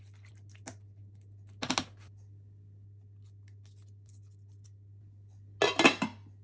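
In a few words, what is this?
pouring liquid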